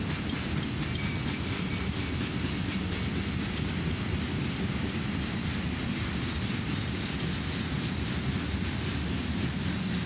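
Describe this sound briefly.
Freight train of covered hoppers and boxcars rolling past close by: a steady rumble and clatter of steel wheels on the rails.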